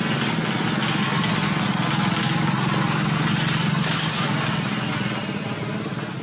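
Steady low drone of a small engine running, with one short sharp click about halfway through.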